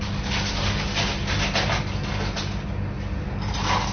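Rapid light clicks and rustling handling noises over a steady low hum.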